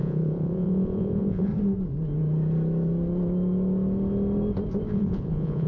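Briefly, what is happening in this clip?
Turbocharged five-cylinder Ford Focus ST engine heard from inside the cabin, accelerating hard through the gears.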